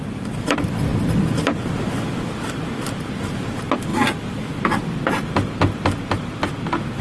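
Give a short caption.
Chef's knife mincing garlic on a cutting board.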